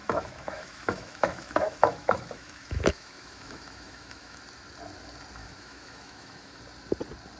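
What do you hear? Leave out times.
Diced red onion sizzling steadily in oil in a nonstick frying pan.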